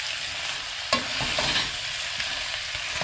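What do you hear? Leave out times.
Cabbage, carrots and onions sizzling in an enameled Dutch oven while being stirred and tossed with wooden spoons: a steady frying hiss with irregular soft scrapes and knocks of the spoons against the pot.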